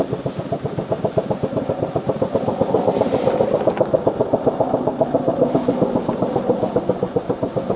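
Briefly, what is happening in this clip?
AH-1Z Viper attack helicopter in flight.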